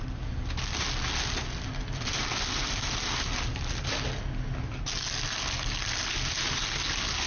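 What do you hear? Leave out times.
Clear plastic bag crinkling and rustling as it is handled and pulled off a statue piece.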